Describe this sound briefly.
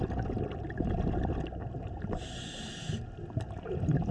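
Scuba diver breathing through a regulator underwater.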